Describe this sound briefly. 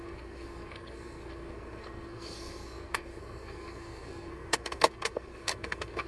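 Steady low hum with a constant mid-pitched tone inside a car cabin.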